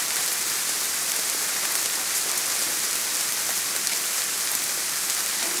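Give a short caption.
Soft rain falling steadily, an even hiss of rainfall with now and then a sharper tick of a single drop.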